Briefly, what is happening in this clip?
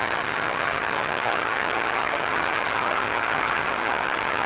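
Heavy rain falling steadily: an even, continuous hiss of drops with no thunderclap.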